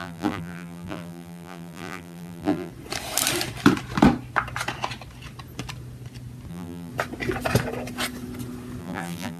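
Playing cards and a cardboard game box being handled: scattered light taps and clicks, with a brief scraping rustle about two and a half seconds in followed by two sharp clicks, the loudest sounds.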